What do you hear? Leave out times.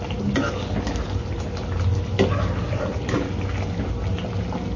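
Spatula stirring chicken curry in a metal kadai, with irregular knocks and scrapes of the utensil against the pan over a steady low sizzle of the simmering gravy.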